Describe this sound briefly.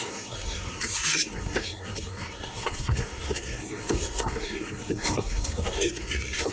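Kitchen knife peeling and slicing red onions on a wooden chopping board: irregular light knocks of the blade on the board with soft cutting and scraping between them.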